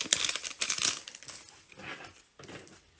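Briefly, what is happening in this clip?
Foil wrapper of a Classics football card pack being torn open and crinkled by hand.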